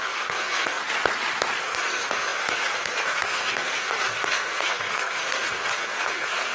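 Audience applauding in a theatre hall, a steady wash of clapping. One set of hands close to the microphone stands out with sharp, even claps about three times a second.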